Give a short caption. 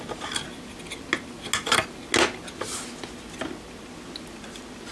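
Hands handling a plastic computer fan whose rotor has had its permanent magnets removed, making a scatter of light clicks and taps.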